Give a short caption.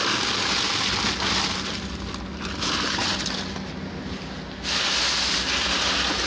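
Hands digging through snow-covered trash in a dumpster.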